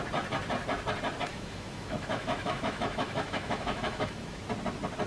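Palette knife scratching stripes into a layer of oil pastel on card, in quick short strokes of about five a second, with brief pauses near two seconds in and again near the end.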